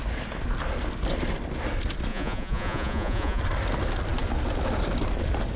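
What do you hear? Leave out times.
Electric mountain bike ridden fast over a trail: wind buffeting the microphone and tyres running over roots and stones, with many small knocks and rattles from the bike.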